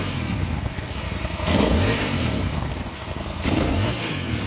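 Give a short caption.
Motorcycle engines running hard.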